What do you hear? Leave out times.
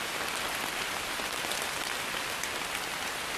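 Light rain (drizzle) falling steadily: an even hiss with many single drops tapping sharply at irregular moments.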